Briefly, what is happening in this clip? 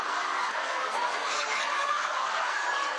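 A large group laughing together in a laughter yoga exercise, many voices overlapping in continuous laughter.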